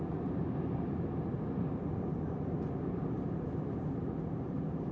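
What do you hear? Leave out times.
Airbus A321-231 passenger cabin in flight: a steady, even drone of airflow and its IAE V2500 engines, heavy in the low end, with no changes.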